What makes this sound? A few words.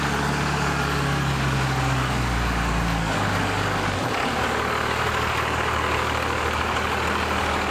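diesel engine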